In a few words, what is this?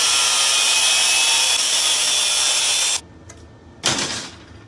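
angle grinder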